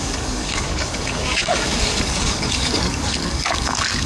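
Rubber boots walking through wet bog grass and sphagnum moss, with a few sharp swishing strokes, the loudest near the end.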